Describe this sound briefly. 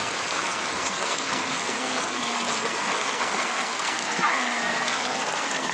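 Shallow, rocky river water rushing steadily over stones and boulders.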